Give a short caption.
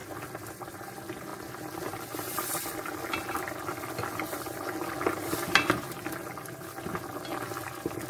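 Tomato broth with potato chunks simmering in a stainless-steel pot, stirred with a spatula, with a few sharp knocks of the spatula against the pot.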